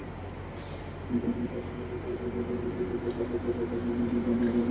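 Narrow-gauge diesel locomotive's engine running as it moves slowly past. There is a short hiss of air just under a second in. From about one and a half seconds in, the engine's note comes up louder and pulses as it grows.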